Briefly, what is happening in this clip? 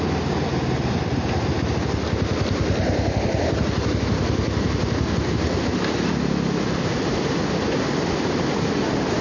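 Muddy river water rushing through the gaps of broken concrete slabs: a steady, loud rush of churning whitewater.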